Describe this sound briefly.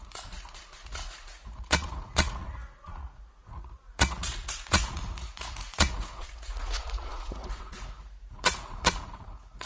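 Paintball markers firing.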